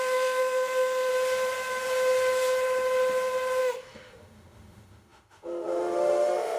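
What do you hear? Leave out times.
Denver & Rio Grande Western 463's hooter steam whistle blowing a string of long blasts on one steady deep note, with a few quick toots between them; each blast sags a little in pitch as the valve opens and closes.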